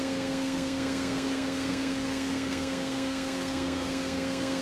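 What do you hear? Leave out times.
Hyd-Mech S-20A automatic horizontal band saw running: a steady, constant-pitched machine hum over an even hiss, as the machine works through its automatic cycle feeding bar stock.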